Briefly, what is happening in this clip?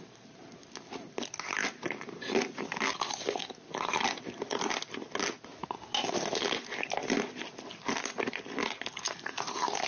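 Close-miked biting and chewing of chocolate-coated ice cream bars: the hard chocolate shell cracks and crunches in quick crackly bites, with chewing between them.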